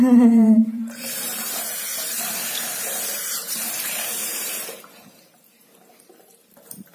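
Water running from a tap into a ceramic basin, a steady hiss for about four seconds that stops abruptly, followed by a few faint clicks.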